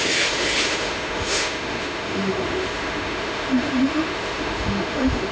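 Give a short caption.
Silk fabric rustling and swishing as a length of it is handled and shaken out.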